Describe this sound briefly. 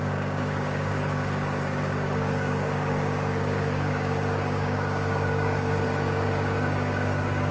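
John Deere 1025R compact tractor's three-cylinder diesel engine running steadily while it powers a loader-mounted hydraulic auger boring down into the soil.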